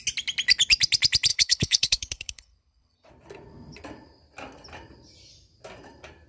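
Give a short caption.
Blue lovebird singing its ngekek.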